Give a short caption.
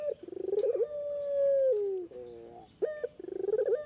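A three-month-old puter pelung (domestic ringneck dove) cooing over and over.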